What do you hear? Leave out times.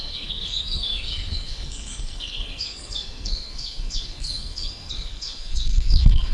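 Forest ambience: several birds chirping and singing.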